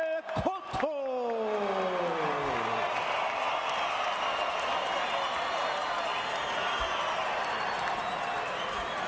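Arena crowd cheering and applauding the announced winner of a boxing match. This follows the ring announcer's drawn-out call of the winner's name, which slides down in pitch and fades out about two and a half seconds in.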